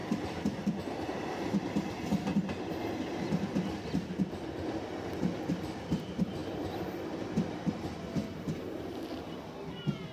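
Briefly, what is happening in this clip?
Electric locomotive's horn sounding as a WAP-4-hauled passenger train approaches.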